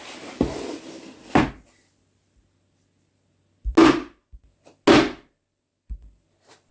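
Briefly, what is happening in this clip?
Cardboard shipping box being handled and cut open with a knife: scattered taps and scrapes, a stretch of scraping as the blade runs along the packing tape.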